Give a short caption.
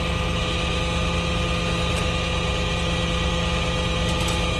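Heavy tow truck's diesel engine idling steadily.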